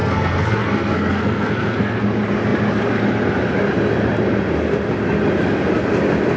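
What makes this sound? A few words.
freight train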